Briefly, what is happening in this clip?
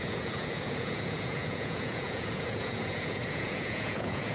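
Tsukuba Express train running at speed, heard from just behind the driver's cab and played back at double speed.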